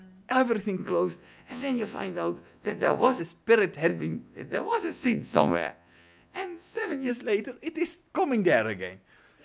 Office of Rosa Luxemburg Foundation, Johannesburg, South Africa - Jos Martens – proud people of the river…
here Jos tells about his recent revising of Binga, now Basilwizi Trust has taken over the local development work. Basilwizi, that is "the people of the river"...
The entire interview with Jos Martens is archived here:
Randburg, South Africa, 28 April 2010